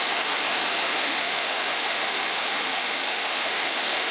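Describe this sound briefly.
The V8 engine of a 2010 Camaro fitted with a Vararam ram-air intake idles steadily, heard close to the open engine bay. It is a smooth, even idle, heard mostly as a steady rush.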